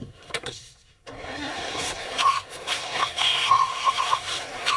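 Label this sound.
shop vacuum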